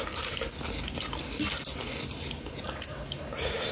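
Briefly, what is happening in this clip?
Close-miked chewing and biting of devilled fish: soft wet mouth clicks and smacks.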